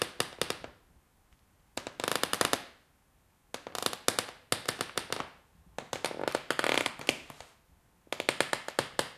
Creaking Wooden Floor
Wooden Creaking on some floor movement. Slow and faster. Best for horror scenes or ambient for a wooden ship.